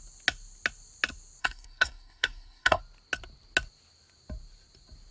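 Machete blade striking and shaving the bark off a short log, stripping it clean: sharp strokes about two and a half a second with a short pause near the end, some leaving a brief metallic ring. Insects drone steadily underneath.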